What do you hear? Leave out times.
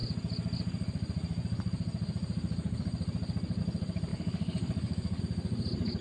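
An engine running steadily with a fast, even low thudding.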